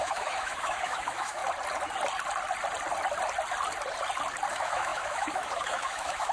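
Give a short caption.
Small mountain stream burbling steadily, a continuous trickling rush of water with no low rumble.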